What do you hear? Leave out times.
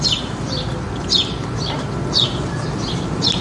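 A small bird chirping over and over.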